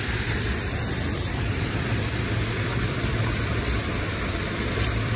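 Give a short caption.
Steady rushing of water from a rock waterfall cascade, with a low hum of road traffic underneath.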